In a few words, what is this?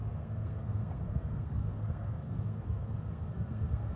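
motor grader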